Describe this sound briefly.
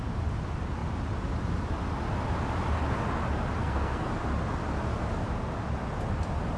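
Road traffic along a city street: a steady low rumble of engines and tyres.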